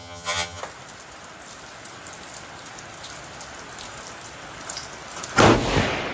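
A single shot from a Seekins Havak PH2 bolt-action rifle in 6.5 Creedmoor, near the end: a sharp crack whose echo trails off over about a second. A couple of faint clicks come before it, just under half a second in.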